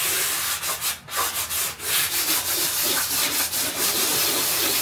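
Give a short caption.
A painted interior wall being sanded, a steady rasping rub as surface preparation before repainting.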